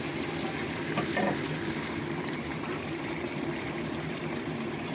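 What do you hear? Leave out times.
Chicken wings simmering in sauce in a nonstick pan: a steady bubbling hiss over a constant low hum.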